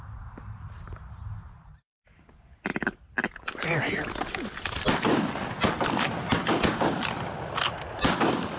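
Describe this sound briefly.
Mallard duck call blown close by: a run of about eight loud quacks.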